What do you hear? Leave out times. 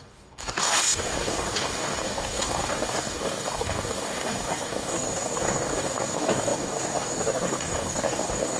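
Kitchen cooking sounds in several short cuts.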